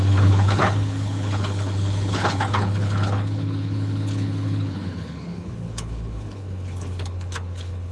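JCB JS 235 HD tracked excavator's diesel engine running steadily, heard from inside the cab, with a few short knocks and rattles in the first half. A little past halfway the engine settles to a lower, quieter note.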